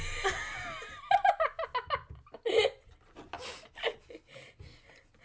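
Girls laughing hard into a close microphone: a loud outburst at the start, then rapid pulsed giggling that fades into quieter laughs.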